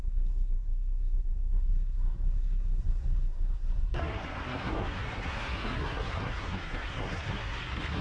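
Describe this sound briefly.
Fiat Pulse SUV driving with a low rumble and wind on the microphone.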